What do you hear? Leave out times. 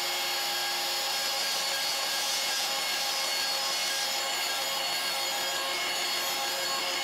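CNC router's electric spindle spinning up to speed and running with a steady high whine.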